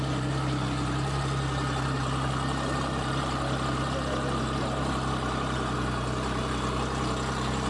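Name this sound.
race car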